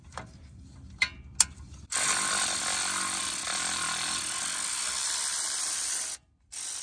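Cordless electric ratchet spinning a bolt through the rough, dirty threads of the front hub's caliper bolt hole. It runs steadily for about four seconds, stops briefly, then runs again near the end, after a few light clicks of the tool being fitted.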